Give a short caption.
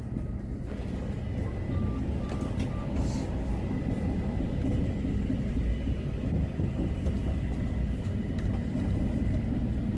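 Electric train running, heard from inside the driver's cab: a steady low rumble of wheels on rail and running gear.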